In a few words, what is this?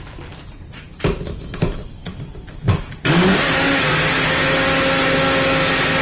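blender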